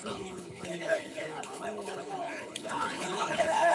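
Crowd of spectators at a kabaddi match, many voices talking and calling out at once, growing louder near the end.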